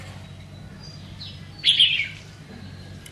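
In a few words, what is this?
birds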